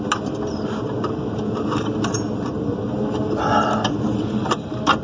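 A few light clicks and a brief scrape as a steel brake line is handled and bent into place by hand, over a steady low background hum.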